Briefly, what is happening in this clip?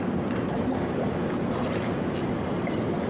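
Steady harbour ambience of wind and water.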